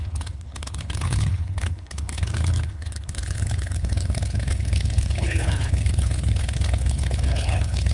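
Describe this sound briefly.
Hot-rodded 1928 Dodge with an exposed engine and open zoomie headers, running with a deep, steady low rumble as it drives off.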